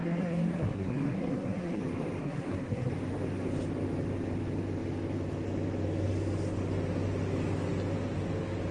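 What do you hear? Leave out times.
Diesel engines of demolition excavators running steadily.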